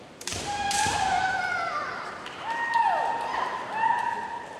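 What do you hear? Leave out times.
A sharp smack as a kendo attack lands.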